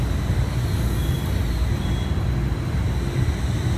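Low steady rumble of JR East E721-series electric trains at a platform, one standing and one pulling slowly in, with faint steady tones over it.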